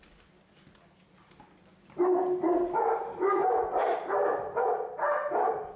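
Large dogs barking excitedly at a visitor's arrival, a fast run of loud barks at about two to three a second starting about two seconds in.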